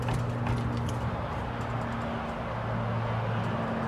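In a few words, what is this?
door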